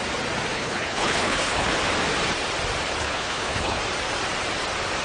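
Steady rushing of running river water, an even hiss-like wash that swells a little about a second in, with a few low bumps later on.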